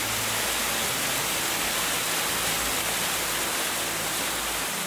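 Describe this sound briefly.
Rushing water of a rocky mountain stream and waterfall cascade.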